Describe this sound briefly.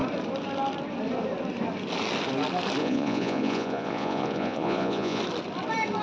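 Several people talking in a busy shop, no one voice clear.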